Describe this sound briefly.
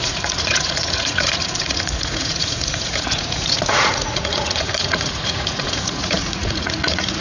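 Pork ribs deep-frying in hot oil in a metal pot: a steady sizzle that gradually dies down. A few sharp clicks come from the metal tongs against the pot as the ribs are turned and lifted out.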